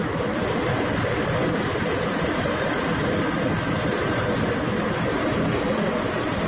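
Diesel semi truck engine idling steadily at close range.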